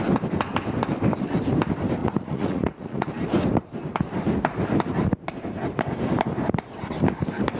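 Chalk writing on a blackboard: quick taps and scratches as the letters are written, with brief breaks about two and a half, three and a half and five seconds in.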